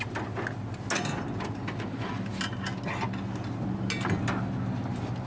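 Metal clinks and a few sharp knocks as a steel dog box door is shut and its latch and chain are fastened, over a steady low hum.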